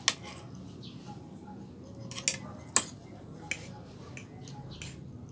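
Fork clinking against a plate as noodles are picked up, four sharp clinks with the loudest about two and a half seconds in, along with soft chewing.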